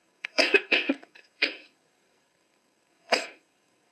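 A person coughing in short, sharp bursts: a quick run of about three coughs near the start, then single coughs about a second and a half later and again near three seconds in.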